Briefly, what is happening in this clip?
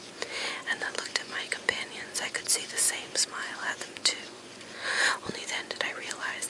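A person whispering, reading a book passage aloud in a steady, breathy voice with sharp hissing 's' sounds.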